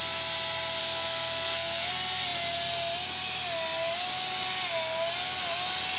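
Pneumatic DTH crawler drill running on compressed air: a loud, steady rush of air with a whine that wobbles up and down in pitch.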